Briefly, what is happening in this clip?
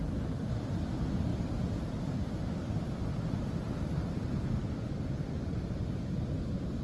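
Ocean surf breaking and washing around a concrete beach groin, a steady rush of water, with wind buffeting the microphone.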